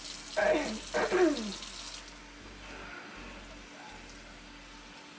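Kitchen faucet running, its stream splashing onto hair and a stainless steel sink as conditioner is rinsed out. Two short squeals falling in pitch come about a second in.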